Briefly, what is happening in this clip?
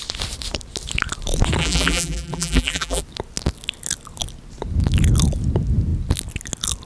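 Wet ASMR mouth sounds ("ear eating") made right against a wired earphone's microphone: rapid, irregular clicks and smacks.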